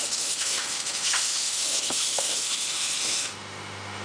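Kitchen tap running, water splashing into the sink as small hands are rinsed under it; the flow is shut off about three and a half seconds in.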